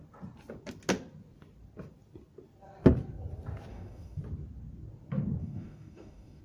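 Fold-out writing tablet of an auditorium chair being drawn out of its armrest slot and swung open, its hinge and tabletop clicking and knocking: a sharp click about a second in, the loudest clack about three seconds in, and a duller knock later.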